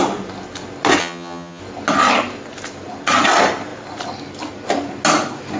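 A metal slotted spatula scraping and knocking against a metal kadai as it stirs a wet yogurt mixture, in irregular strokes about once a second.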